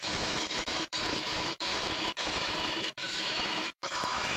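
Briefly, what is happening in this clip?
Turning gouge cutting the wet spalted beech blank on a wood lathe.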